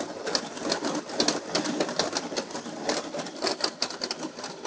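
Cadbury hot chocolate maker running, its stirrer knocking unmelted chunks of chopped chocolate around the plastic jug in a fast, irregular rattle of clicks. The noise comes from chocolate that has not yet melted.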